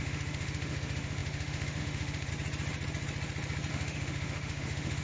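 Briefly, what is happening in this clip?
Vertical band sawmill running steadily as its blade rips lengthwise through a large log, a continuous loud machine drone.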